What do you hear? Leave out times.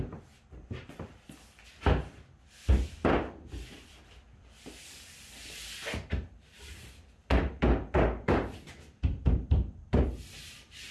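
A wooden board being fitted onto a window sill: scattered knocks and thumps of wood against the frame and wall.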